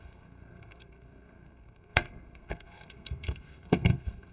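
Small cardboard trading-card box being handled and opened with gloved hands: one sharp tap about two seconds in, then a few faint clicks and a soft knock near the end.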